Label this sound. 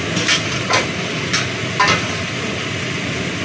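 kitchenware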